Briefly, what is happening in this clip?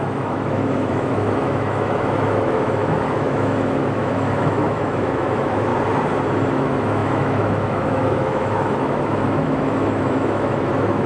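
Soft biscuit production line machinery running: the rotary moulder and conveyors give a steady, even mechanical hum with a low drone.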